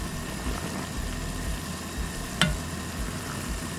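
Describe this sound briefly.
Water boiling hard in a pan on a portable gas burner at high heat, a steady hiss. A few light clinks of a wire-mesh skimmer against the pan as fried tofu pouches are pushed under.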